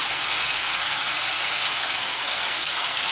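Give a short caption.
Pieces of marinated beef frying in olive oil in a stainless steel skillet: a steady sizzling hiss with a few sharp clicks.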